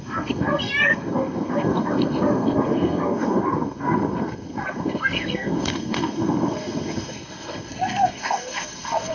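A dog's short, high yelping barks at a few moments over a low murmur of voices, with two sharp clicks a fraction of a second apart about five and a half seconds in.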